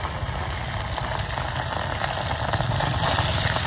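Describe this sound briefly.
Sliced meatballs sizzling in hot oil in a small aluminium pot.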